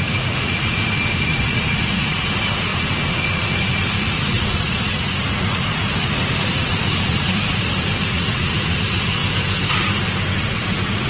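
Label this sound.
hex key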